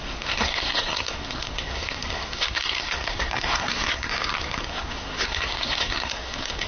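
A dry-erase marker scratching across a whiteboard in many short, irregular strokes as a line drawing is redrawn.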